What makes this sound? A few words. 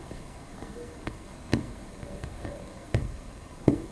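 tapping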